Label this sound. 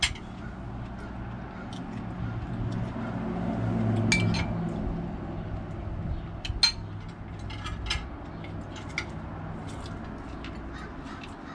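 utensils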